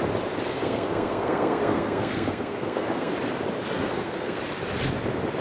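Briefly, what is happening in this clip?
Wind buffeting the microphone over rushing, splashing seawater along a small moving boat.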